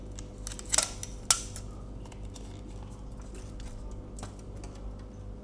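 Retractable tape measure being pulled out and handled: a few sharp clicks and rattles between a half and one and a half seconds in, then a faint steady hum underneath.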